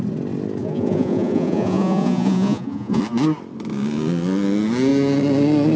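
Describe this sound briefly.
Dirt bike engines revving, the pitch rising and falling as the throttle opens and closes.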